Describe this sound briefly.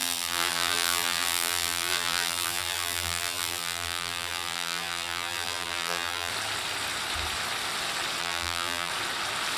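Ground chili paste frying in hot oil.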